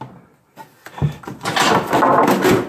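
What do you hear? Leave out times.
Pine 2x4 boards being handled and shifted, wood scraping and knocking against wood in quick, clattering strokes.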